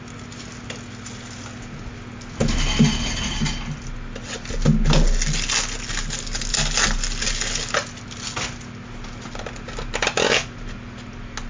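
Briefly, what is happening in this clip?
Trading card pack wrappers being torn open and crinkled, in several rustling bursts, with a sharp tap a little after the last one.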